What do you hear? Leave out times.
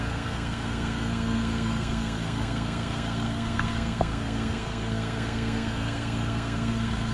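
Ski boat engine accelerating hard from idle to pull a water skier up.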